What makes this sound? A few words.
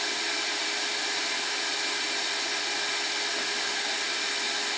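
shop vacuum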